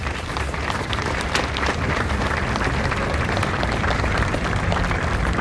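Crowd applauding: a steady patter of many hands clapping that sets in at once and holds, easing off near the end.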